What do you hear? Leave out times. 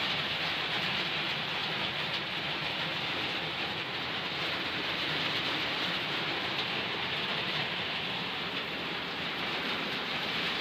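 Heavy rain falling on a truck's cab roof and windscreen, heard from inside the cab as a steady, even hiss.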